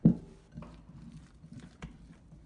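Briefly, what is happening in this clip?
Oiled hands working soft, sticky sfenj yeast dough in a glass bowl: irregular soft slaps and clicks, with a few sharper knocks of hand or dough against the glass.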